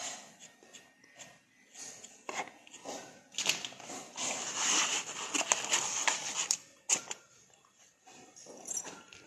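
Unboxing handling sounds: scattered clicks of a plastic mount and packaging, then a louder stretch of rustling and scraping in the middle as the device is pulled from its box insert.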